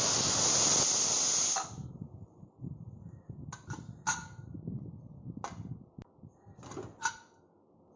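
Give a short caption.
Aluminium stovetop pressure cooker whistling.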